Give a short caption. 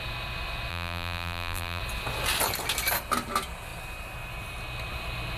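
Steady whir of workbench soldering equipment with a thin high whine.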